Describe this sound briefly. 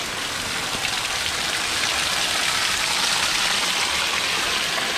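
Thin stream of water seeping out of a rock wall and falling from a ledge, splashing steadily onto the rocks below.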